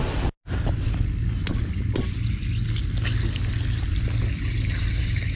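Irrigation water trickling and spurting from holes punched in lay-flat polypipe, with two sharp clicks about half a second apart, roughly two seconds in.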